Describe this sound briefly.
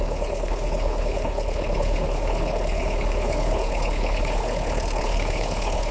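McCormick International D-432 tractor's diesel engine idling steadily.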